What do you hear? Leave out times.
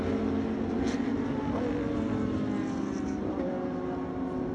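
SUPER GT race car engines.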